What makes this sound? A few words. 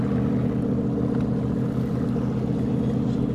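motorboat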